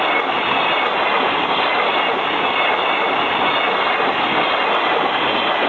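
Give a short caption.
Japanese level-crossing warning bell ringing in a steady repeating beat.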